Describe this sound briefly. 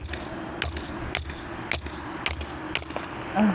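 Steel tent pegs being driven into gravel ground with a wooden-handled camping hammer.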